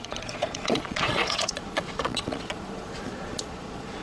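A few light plastic clicks and handling noises as a small wiring connector is unplugged from a camera gimbal and the gimbal is moved by hand; the clicks come in the first half, and the rest is quieter handling.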